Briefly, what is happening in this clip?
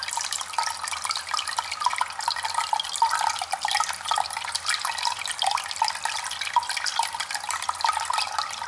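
Small stone bubbler fountain: water wells up through the centre nozzle and trickles over a round stone disc into a pebble-filled basin. It makes a steady trickle dotted with many small drips and splashes.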